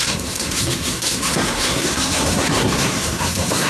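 Rustling and a few soft knocks as a person turns over from face down to face up on a treatment table with a paper-covered headrest.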